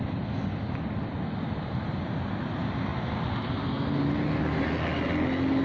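Steady street traffic rumble with wind on the microphone, and a vehicle engine hum coming up in the second half.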